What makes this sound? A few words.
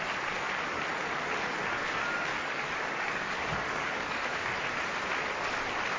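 applause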